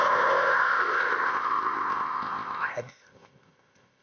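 A long, drawn-out human yell that sags slightly in pitch and grows hoarse and raspy, then cuts off abruptly about three seconds in.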